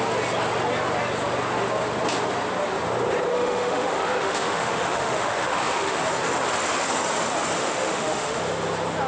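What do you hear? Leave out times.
Car engines idling with a low steady hum that shifts in pitch now and then, under the chatter of a crowd.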